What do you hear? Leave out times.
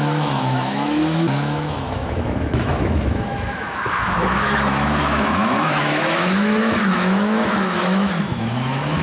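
Ford Sierra Cosworth Group A rally car's turbocharged Cosworth YB four-cylinder revved hard again and again, its pitch sweeping up and down.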